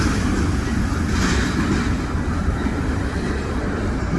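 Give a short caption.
Freight train rolling past on the rails, its noise fading steadily as it moves away.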